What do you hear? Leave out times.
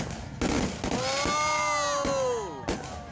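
Aerial fireworks going off overhead in a ragged series of sharp bangs, about seven in all.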